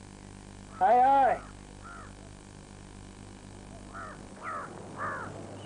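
Crows cawing: one loud caw about a second in, then a few fainter caws farther off between about four and five seconds, over a steady low hum.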